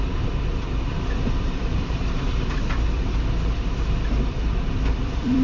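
Inside a vehicle driving through heavy rain: a steady engine and road rumble under the hiss of rain on the windshield, with the windshield wipers sweeping. Near the end comes a short tone that falls in pitch.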